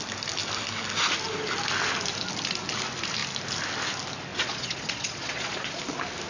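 Water from a hose splattering onto wet mud: an uneven crackling hiss with scattered sharp clicks.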